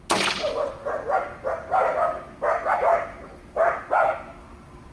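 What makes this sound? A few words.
air rifle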